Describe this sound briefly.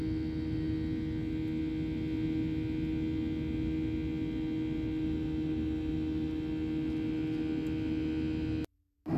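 Airliner cabin noise in the climb after takeoff: a loud, steady rush of jet engines and airflow with a low hum.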